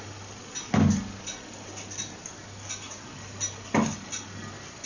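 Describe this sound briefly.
Small steam-powered pop-pop boat running in a bathtub with a faint, regular ticking, which the builder calls virtually silent.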